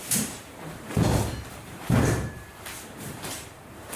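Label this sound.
footsteps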